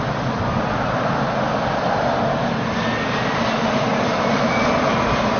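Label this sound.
helicopter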